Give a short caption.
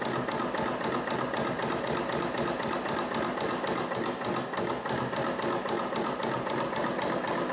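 Stuart Turner 5A single-cylinder model steam engine running on compressed air, its exhaust puffing in a steady, even beat with a light hiss of air.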